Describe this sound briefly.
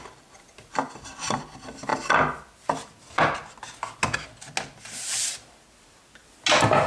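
A run of scraping, rubbing and knocking strokes of hand work on wood.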